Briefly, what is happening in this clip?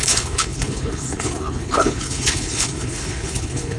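Steady low rumble of a Ford-chassis Class C motorhome driving off, heard from inside the cab, with a few light clicks.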